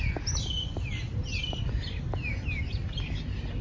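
Birds calling: a run of short chirps that slide downward in pitch, about two a second, over a steady low rumble.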